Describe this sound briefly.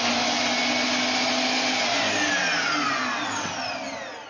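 Craftsman table saw's motor and blade spinning up to speed and running freely with a steady whine, its motor bearings freshly replaced.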